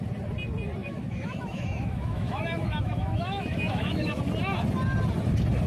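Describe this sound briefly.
Big V-twin touring motorcycle engine running with a low rumble that grows steadily louder, with crowd voices and shouts over it.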